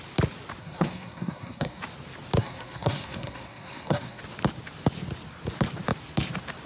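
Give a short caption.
A football kicked again and again against a rebound wall.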